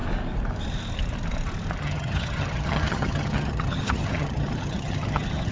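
Hardtail mountain bike rolling along a dirt single-track trail, heard from a chest-mounted camera: a steady low rumble with many scattered clicks and rattles.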